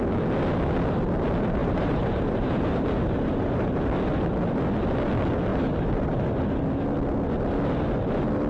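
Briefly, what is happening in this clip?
Dirt bike engine running hard, heard from the bike itself, its pitch rising and falling with the throttle. It is loud and continuous throughout.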